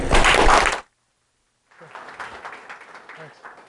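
Audience applauding, which cuts off abruptly about a second in. After that comes near silence with only faint scattered room sound.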